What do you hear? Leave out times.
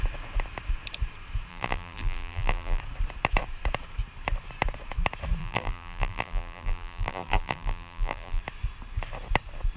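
Wind buffeting a bicycle rider's camera microphone as a low rumble, with many irregular clicks and rattles from the bike over the road surface.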